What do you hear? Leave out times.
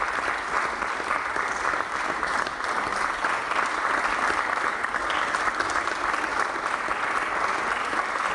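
Audience of about a hundred people clapping, a dense, steady applause that neither swells nor fades.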